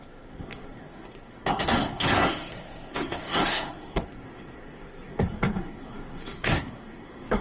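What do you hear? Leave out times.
Stainless steel plates, bowls and utensils clinking and clattering as they are handled and set down.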